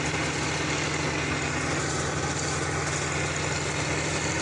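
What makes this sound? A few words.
tractor engine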